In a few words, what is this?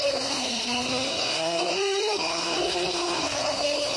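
motorcycle engine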